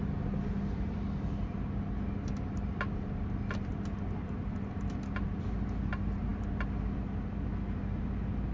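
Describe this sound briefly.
A steady low hum of a car idling, heard inside the cabin.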